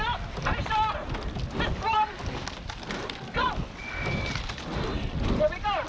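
Short shouted calls, roughly one a second, over rushing water and wind buffeting the microphone of a racing rowing boat. A short steady high tone sounds about four seconds in.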